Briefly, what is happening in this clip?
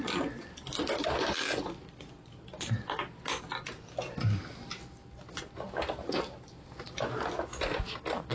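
Plastic Lego bricks clicking and clattering as they are handled, pulled apart and set down on a tabletop, in irregular scattered clicks.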